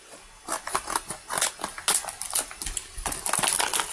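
Plastic toy packaging being pulled and pried at by hand, crinkling and crackling in irregular clicks that get busier about halfway through, as it resists opening.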